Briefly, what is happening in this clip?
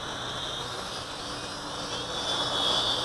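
Mini toy quadcopter's motors and propellers whining in flight, the pitch wavering with the throttle.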